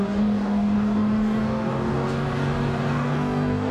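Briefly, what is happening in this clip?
1981 Rover SD1 Group 2 touring car's 3.5-litre V8 racing engine pulling hard at full throttle, its note climbing steadily in pitch.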